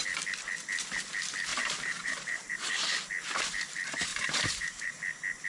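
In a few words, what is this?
fire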